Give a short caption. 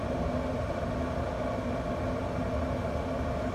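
Camp Chef pellet grill's blower fan running with a steady hum.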